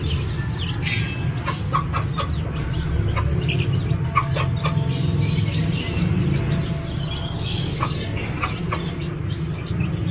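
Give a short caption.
Desi mother hen clucking among her young chicks, with short high peeps from the chicks scattered throughout over a steady low hum.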